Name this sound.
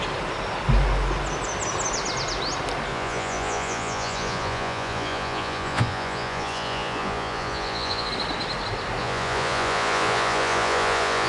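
river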